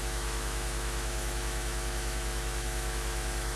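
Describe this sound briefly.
Steady electrical mains hum, a buzz of many evenly spaced tones over a hiss of static.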